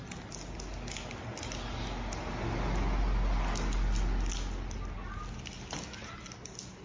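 Plastic candy wrapper crinkling as a sweet is unwrapped by hand, a string of small crackles. A low rumble swells up and fades away in the middle, loudest about three seconds in.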